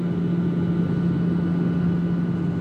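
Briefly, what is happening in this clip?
Jet airliner cabin noise in flight: a steady rush of engine and airflow with a strong low hum and a few faint, steady higher whines, unchanging throughout.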